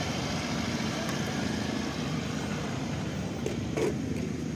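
Steady engine and road noise of a vehicle moving past, the decorated passenger road-train crossing the lot. Two short knocks come about three and a half and four seconds in.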